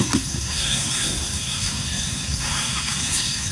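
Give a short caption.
Outdoor ambience of insects calling in high, pulsing bands.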